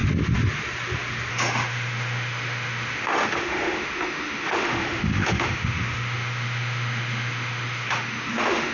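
Thin rod scraping and clicking against a wire cat cage and its floor tray in several short strokes, with a few low thumps near the start, in the middle and at the end, over a steady low hum.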